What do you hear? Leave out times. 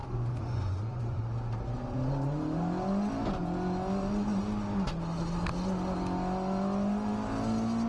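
F2000 Renault Clio Sport rally car's engine heard from inside the cabin at stage pace, the revs climbing and dropping over and over through gear changes and lifts.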